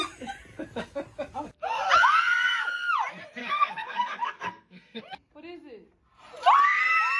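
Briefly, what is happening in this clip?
Excited, high-pitched screams and squeals of surprise from several people, in repeated outbursts with laughter and exclamations between.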